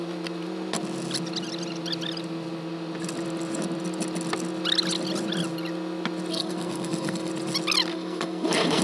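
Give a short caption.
Turbocharged Subaru Forester's flat-four engine running steadily at a low crawl, with irregular clicks, knocks and squeaks from the body and roof basket as the car creeps over rocks.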